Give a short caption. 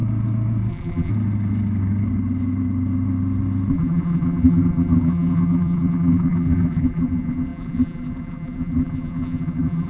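Motorcycle engine running steadily at road speed, heard from the bike carrying the camera.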